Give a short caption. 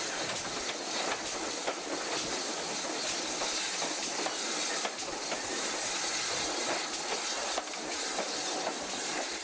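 Steam locomotive running, heard from its footplate: a steady hiss of steam with the wheels clattering over the rails.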